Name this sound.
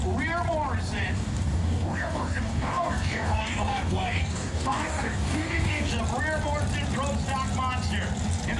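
race car engine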